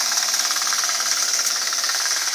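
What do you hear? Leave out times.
Small single-cylinder engine of a walk-behind hand tractor running steadily under load, its rapid knocking beat unbroken as the rotary tiller churns through grassy soil.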